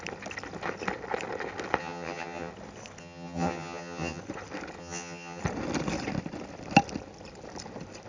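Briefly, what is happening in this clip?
Muffled underwater sound of sea water moving around a camera on the seabed.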